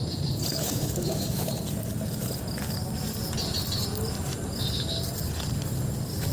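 Footsteps and rustling through wet grass and leaf litter with camera handling noise and scattered small clicks.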